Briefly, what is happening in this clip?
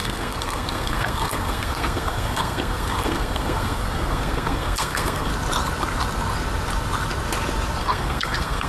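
Crunching as a crisp, empty waffle ice cream cone is bitten and chewed.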